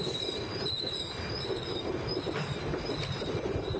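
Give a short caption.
Loaded flatcars of a concrete-tie work train rolling past close by: steel wheels rumbling on the rails, with a steady, slightly wavering high wheel squeal and a few sharp clicks.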